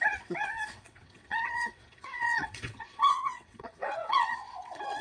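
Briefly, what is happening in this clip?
Young puppies, about 26 days old, whining and yipping in many short high-pitched calls while tearing at raw meat, with brief pauses between bouts. The whining is frustration: their teeth can't yet tear the meat apart the way they want.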